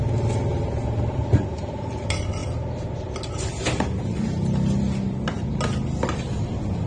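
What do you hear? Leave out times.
Spoon and plates clinking and clattering now and then on a table during a meal, over a steady low hum.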